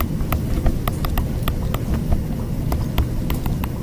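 A stylus tapping and clicking on a tablet screen while handwriting, a quick irregular run of sharp ticks, about three or four a second.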